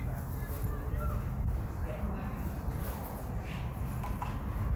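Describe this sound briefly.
Steel sparring swords, a rapier and a jian, clashing in a dozen or so sharp, short impacts scattered irregularly.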